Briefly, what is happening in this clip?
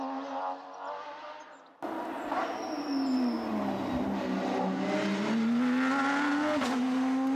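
Porsche 911 GT rally car's flat-six engine revving hard at full throttle, its pitch climbing steeply through each gear and dropping back on shifts and braking.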